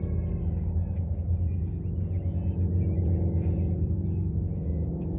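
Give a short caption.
Outdoor ambience: a steady low engine hum with small birds chirping now and then over it.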